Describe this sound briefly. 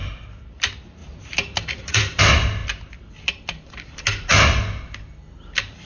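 FX Impact M3 PCP air rifle fired repeatedly.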